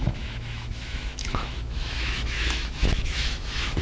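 Board duster wiping marker writing off a whiteboard: quick back-and-forth rubbing strokes, about three a second, strongest from about two seconds in. A few sharp knocks come in the first half.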